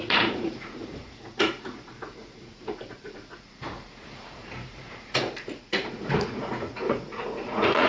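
Wooden and plastic pieces of a toy train table being handled: scattered light clicks and knocks, then a louder clatter lasting about a second near the end.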